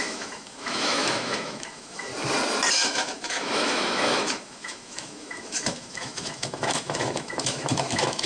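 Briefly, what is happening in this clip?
Small metal parts of an Odhner 239 pinwheel calculator clicking and clinking as fingers work wheels onto its shaft. Irregular sharp clicks come between stretches of softer rubbing and handling noise.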